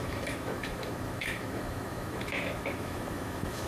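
A few faint, scattered clicks and taps of a connector being plugged in by hand, the sharpest about one and a half seconds in.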